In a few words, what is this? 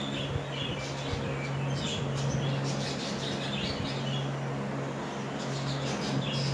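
budgerigar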